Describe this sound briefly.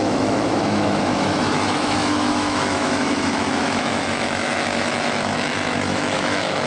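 Several racing karts' small engines running flat out as the pack laps, a dense buzzing drone of overlapping pitches that swells as the karts come around and eases as they move away.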